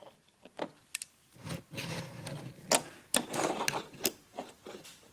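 Irregular clicks and knocks of a plastic rubber-band loom being handled and set down on a wooden table, with handling rustle in between.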